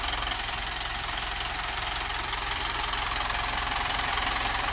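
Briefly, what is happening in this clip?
2012 Mitsubishi Montero Sport's engine idling steadily.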